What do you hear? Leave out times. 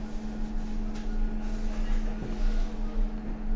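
A steady low mechanical hum with one constant tone, under a few faint light taps as food is arranged on a ceramic plate.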